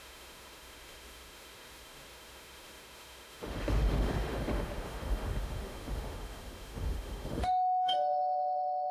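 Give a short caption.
Steady rain hiss.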